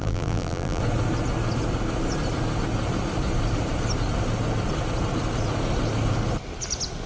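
A steady low engine-like hum and rumble, with a few faint, short, high bird chirps; the rumble cuts off abruptly about six and a half seconds in, leaving quieter outdoor noise and a brief cluster of chirps.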